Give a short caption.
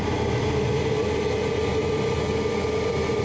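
xTool P2 55 W CO2 laser cutter running a cut through 1/4-inch Baltic birch plywood: a steady machine hum with one held mid-pitched tone.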